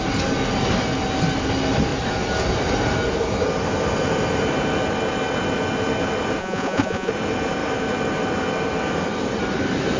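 Steady whine and rumble of aircraft machinery at the gate, heard from inside the enclosed jet bridge: several steady tones over a noisy hum, with no break.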